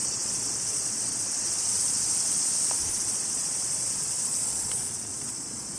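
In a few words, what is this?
insects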